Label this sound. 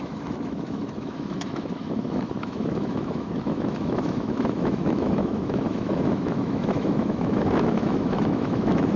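wind noise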